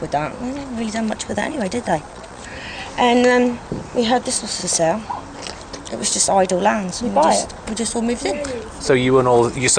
Efford Walk One: More about the Showmans Guild - More about the Showmans Guild
Plymouth, UK, 14 September 2010, 08:28